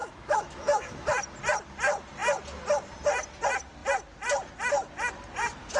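A dog barking over and over in short, high yelps, about two or three a second in a steady rhythm.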